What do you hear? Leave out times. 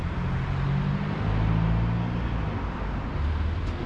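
Street traffic heard from a bicycle-mounted action camera, with heavy wind rumble on the microphone.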